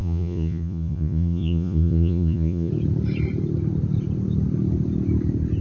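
A steady low rumble, like a motor running, that keeps on without a break, with a few faint high chirps over it.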